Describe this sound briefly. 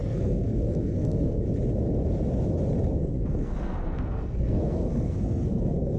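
Wind buffeting a GoPro Hero5 Black's microphone on a downhill ski run, a loud, steady low rumble mixed with skis sliding on snow.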